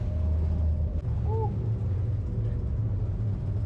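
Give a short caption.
Boat engine running steadily with a low rumble and a faint steady whine above it.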